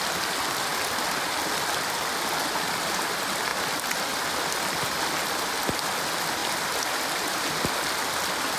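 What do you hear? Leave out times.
Small rocky woodland stream running steadily over stones.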